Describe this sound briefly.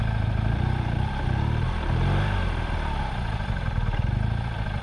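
Onboard sound of a motorcycle riding a circuit: the engine running with its pitch rising and falling through the corners, under a heavy rumble of wind on the microphone.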